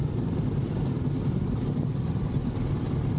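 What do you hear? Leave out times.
Honda NC750X's parallel-twin engine idling steadily while the bike stands still.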